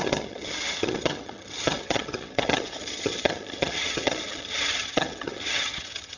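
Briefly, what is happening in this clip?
Firecrackers going off.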